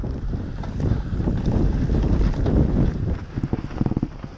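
Mountain bike descending a rough dirt forest trail, heard from a camera on the rider: wind buffeting the microphone with a steady run of knocks and rattles from the bike and tyres over the ground.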